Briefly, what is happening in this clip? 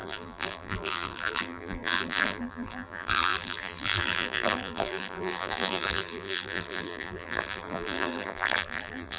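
Short, irregular rasps of a Stampin' Up Snail adhesive tape runner being rolled along a card insert, mixed with the rustle and light taps of cardstock being handled and pressed down.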